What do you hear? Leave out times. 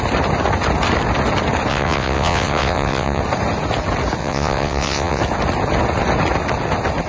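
Wind rushing over a microphone held out of a moving LHB passenger train, over the train's steady running noise on the rails.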